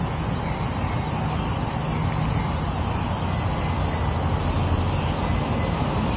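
Steady outdoor background noise: a low rumble under a faint high hiss, with no distinct sounds standing out.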